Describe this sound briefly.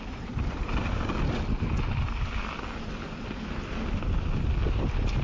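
Wind buffeting an action camera's microphone while a mountain bike rolls fast down a dirt flow trail, with low tyre rumble and a few sharp clicks and rattles from the bike.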